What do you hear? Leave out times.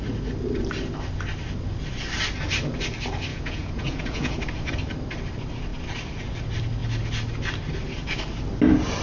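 Watercolour brush stroking and dabbing on paper, a faint scratchy brushing.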